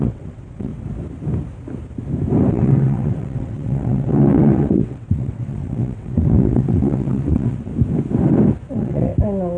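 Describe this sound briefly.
Scattered sharp knocks and clatter of kitchen utensils and containers handled on a counter, with stretches of quiet muttering.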